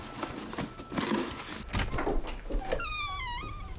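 Rustling and knocks, with a low rumble setting in about halfway. Near the end a cat meows once, a wavering call that falls in pitch.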